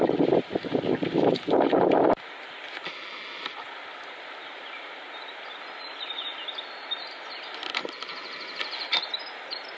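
Wind buffeting the microphone over choppy water against a moving canoe, loud and gusty, which cuts off suddenly about two seconds in. After that there is only a quiet steady hiss with a few faint high ticks.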